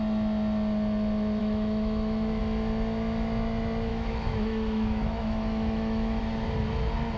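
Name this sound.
motorcycle engine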